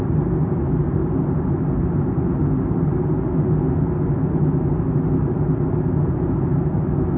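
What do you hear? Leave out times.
Steady roar of a Boeing 757-200 airliner in flight, heard inside the passenger cabin: jet engine and airflow noise, a deep, even rumble that does not change in level.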